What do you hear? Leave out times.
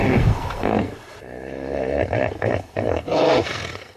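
Wild animal roars and growls, several separate calls in quick succession.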